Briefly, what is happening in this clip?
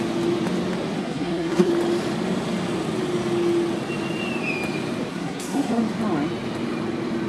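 Bus engine running with a steady hum, heard from inside the passenger cabin as the bus moves off, with voices talking in the background.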